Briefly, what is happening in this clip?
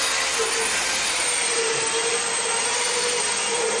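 Electric polishing machine running steadily with a constant whine, buffing the wax coat on a faux-marble wall finish.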